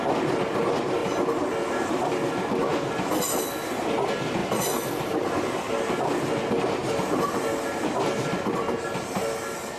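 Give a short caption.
Electric commuter train passing through a level crossing.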